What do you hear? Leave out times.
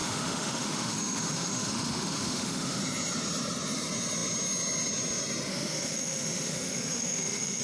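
Large radio-controlled model helicopter starting up on the ground.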